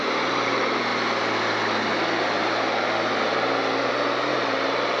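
Diesel engine of an International Harvester farm stock pulling tractor running flat out under heavy load as it drags a weight-transfer sled. It is a loud, steady drone that holds one pitch.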